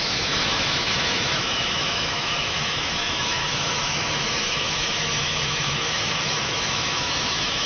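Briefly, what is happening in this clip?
Multi-blade Mushtaba bridge saw cutting eight granite blocks at once.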